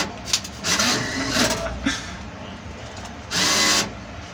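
Banknote acceptor of a payment kiosk drawing in cash: several short whirring motor bursts of about half a second each as a note is pulled in, checked and accepted.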